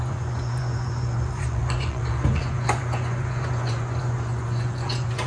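Scattered light clicks and taps of chopsticks against a plastic sushi takeout tray and its clear lid while sushi is picked up and eaten, over a steady low hum.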